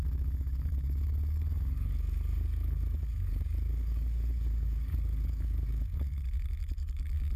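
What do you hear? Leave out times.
Can-Am Renegade 800 ATV engine running near idle, heard close through a camera mounted on the machine as a deep, steady throb.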